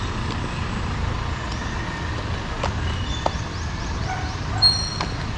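Outdoor ambience: a steady low rumble with scattered light clicks and two brief high chirps, the louder one about four and a half seconds in.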